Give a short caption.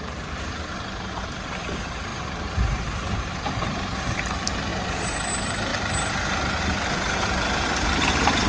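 Sprinter motorhome driving: steady engine and road noise, slowly growing louder.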